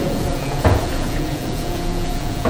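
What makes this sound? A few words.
knock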